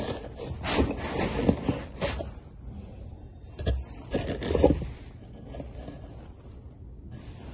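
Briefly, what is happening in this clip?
Small cardboard box handled and opened by gloved hands: cardboard flaps scraping and rubbing, with a few sharp clicks and taps as the parts inside are lifted out.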